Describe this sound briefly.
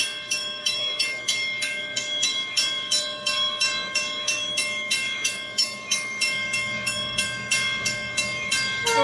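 Grade-crossing warning bell ringing in steady, rapid strikes.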